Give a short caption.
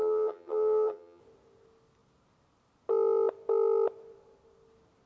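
British telephone ringback tone, the double ring heard while a call rings out waiting to be answered.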